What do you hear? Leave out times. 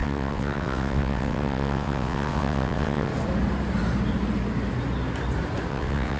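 Steady city street traffic noise.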